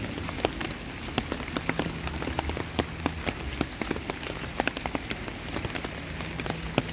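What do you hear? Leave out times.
Heavy rain falling steadily, with many individual drops ticking sharply through the constant hiss.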